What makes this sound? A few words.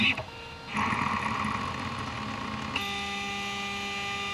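3D printer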